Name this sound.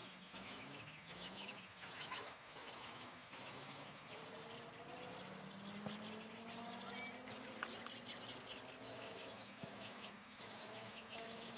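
insect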